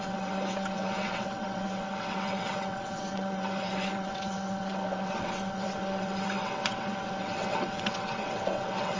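Steady hum and whir from sewer camera inspection gear while the camera is pushed down an ABS side sewer, with a few faint clicks near the end.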